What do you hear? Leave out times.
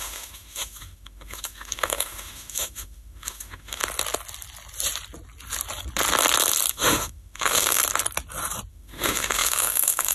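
Crunch slime made with bingsu beads and microbeads being stretched and squeezed by hand, the beads crunching and crackling with each squeeze.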